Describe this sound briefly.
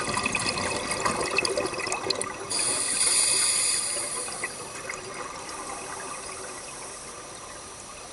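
Scuba diver breathing through a regulator underwater.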